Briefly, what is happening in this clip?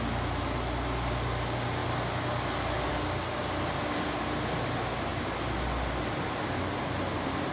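Diesel limited express railcar's engines running with a steady low drone as the train pulls out and passes, with rail and wheel noise.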